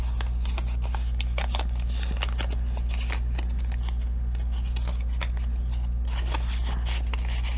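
Paper banknotes and small paper envelopes being handled: irregular soft crinkles and rustles as bills are folded and slid in. Under them runs a steady low electrical hum.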